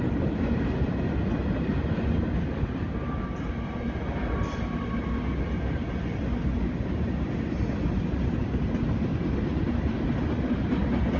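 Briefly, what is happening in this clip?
Freight train cars rolling past: a steady rumble of steel wheels on rail, with brief high-pitched wheel squeals now and then.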